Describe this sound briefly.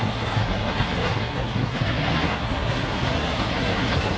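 Loaded double-stack intermodal freight cars rolling past at track side, a steady rumble and clatter of steel wheels on the rails.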